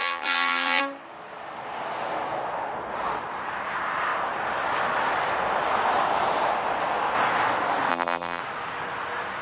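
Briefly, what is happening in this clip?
Lorries and cars passing at speed, with the steady hiss of tyres rising and falling as each goes by. Vehicle horns toot several times over the traffic.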